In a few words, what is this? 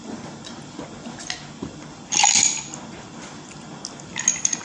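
ice cubes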